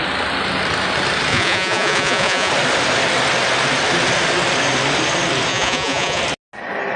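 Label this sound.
model train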